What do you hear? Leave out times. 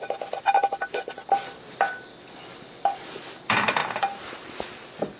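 A wooden spatula knocking and scraping against a metal wok while stir-fried udon is scraped out into a bowl.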